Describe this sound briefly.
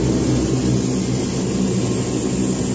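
Four Allison T56 turboprop engines of a C-130 Hercules running, heard from inside the flight deck.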